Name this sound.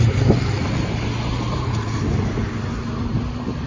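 road vehicle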